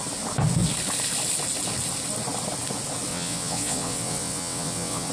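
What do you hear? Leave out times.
Steady steam hiss from a pot of pasta water at a rolling boil. A few knocks of a nonstick skillet being lifted off and set back on a glass-top stove cut through it.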